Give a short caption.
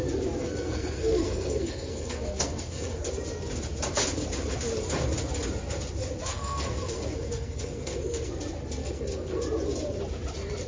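A large flock of domestic pigeons cooing together in a dense, overlapping murmur, with scattered sharp clicks among them.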